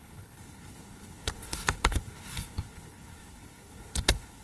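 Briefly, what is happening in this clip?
Scattered clicks of a computer mouse and keyboard.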